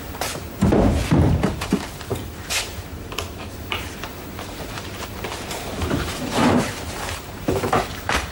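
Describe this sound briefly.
Scattered thuds, knocks and light clicks of a man moving about a quiet office.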